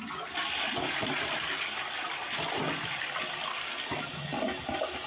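Toilet flushing, water rushing through the bowl, loudest about a second in and again near three seconds.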